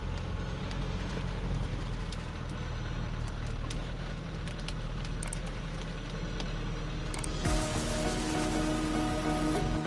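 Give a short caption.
Diesel engine of a DongFeng truck loaded with acacia logs, running steadily as the truck drives along a rough dirt track.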